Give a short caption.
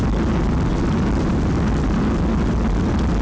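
Boeing 737-800 cabin noise on landing: a steady rush of engine and airflow.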